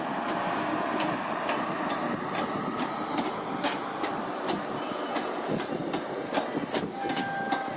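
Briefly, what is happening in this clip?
First Great Western High Speed Train (InterCity 125) running past.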